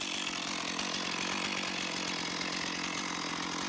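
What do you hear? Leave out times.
Stihl two-stroke chainsaw revved in quick throttle blips that rise and fall.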